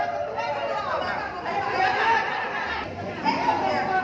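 Several people talking at once: indistinct, overlapping conversation of a gathering.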